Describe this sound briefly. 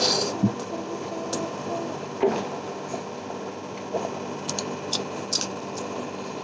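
A person eating rice and curry by hand, with wet chewing, lip smacks and short clicks of the mouth and fingers scattered throughout over a steady faint hum.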